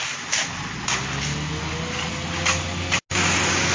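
Engine of a ready-mix concrete truck running steadily, with a few short sharp clacks over it. The sound cuts out for a moment about three seconds in, then comes back as a steadier, louder hum.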